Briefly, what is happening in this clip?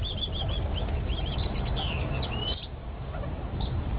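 Partridge chicks peeping.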